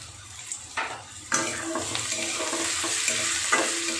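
Onions and capsicum frying in a hot oiled metal kadhai, with a metal spatula stirring and scraping them around the pan. The frying is faint at first and gets suddenly louder about one and a half seconds in, as the stirring starts.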